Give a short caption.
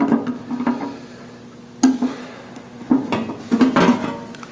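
Clinks, knocks and scrapes of a small metal carburetor and a screwdriver against an enamelled steel broiler pan as the carburetor is handled and a screw is worked. The clatter comes in several short clusters.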